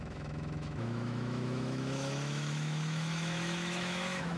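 Car engine accelerating under load while driving. Its pitch rises steadily for about three seconds, then the revs drop near the end, as at a gear change.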